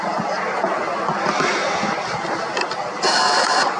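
A few faint clicks, then near the end a short electric whir of a camera's zoom motor, lasting under a second, with a sharp click in the middle of it.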